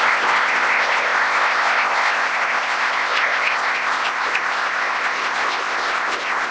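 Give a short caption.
An audience applauding at the close of a talk.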